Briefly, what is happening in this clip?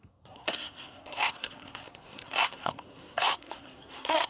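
Knife cutting vegetables on a wooden cutting board: a run of sharp chops and slices at uneven intervals, some cracking through firm produce.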